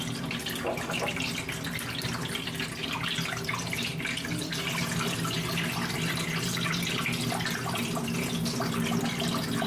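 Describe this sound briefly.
Thin stream of clear filtered water trickling steadily from a deep bed paper filter's outlet into a glass beaker partly full of water.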